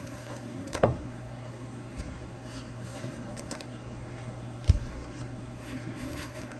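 Knife cutting and scraping the thick spongy white pith of a grapefruit, with soft tearing and squishing of the peel. Two sharp clicks stand out, about a second in and again about five seconds in.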